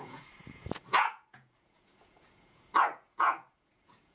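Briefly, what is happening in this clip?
Samoyed barking in a run of short, sharp barks, several in quick pairs.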